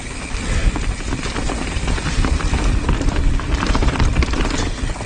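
Mountain bike rolling fast over a dirt trail covered in dry leaves: tyres crackling through the leaves, with frequent small clicks and knocks from the bike over bumps and a low wind rumble on the helmet microphone.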